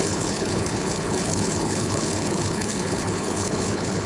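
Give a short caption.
Charcoal forge fire burning hard under an air blast while a blade heats in it: a steady rush of air with a low hum, the coals crackling and sizzling throughout, and a couple of sharper cracks late on.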